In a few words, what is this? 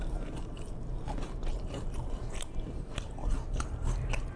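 eating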